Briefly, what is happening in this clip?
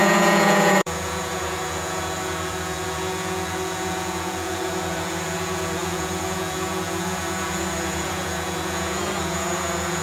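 DJI Mavic Pro quadcopter hovering, its four propellers making a steady hum of several pitches at once.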